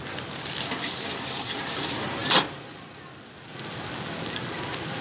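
Fried rice sizzling in a wok over a burner: a steady hiss, with a single sharp knock about two and a half seconds in and a brief lull just after.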